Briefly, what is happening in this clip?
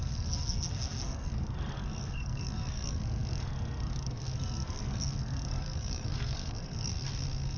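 Steady wind rumble on the microphone over a continuous high hiss, with no clear individual events.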